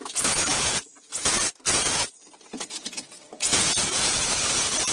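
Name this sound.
circular saw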